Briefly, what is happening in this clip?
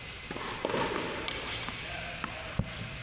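Tennis balls being hit with rackets and bouncing on an indoor hard court.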